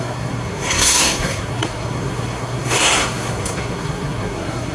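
Steel-on-steel scraping and clinking as a swing-out steel tube arm on a welded forge stand is swung on its pivot: two short rasping scrapes with a metallic ring, about a second in and about three seconds in, and a small sharp click between them.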